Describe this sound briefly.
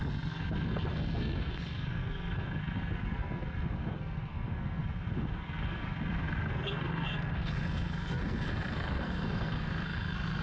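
Motorcycle engine running steadily while the bike rides at speed, heard from on the bike, with cars and vans passing close alongside.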